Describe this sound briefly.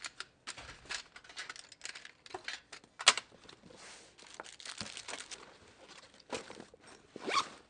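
School things being gathered up and packed on a desk: sheets of paper, books and a pencil case rustling and knocking, with zip-like rasps. The noises are irregular.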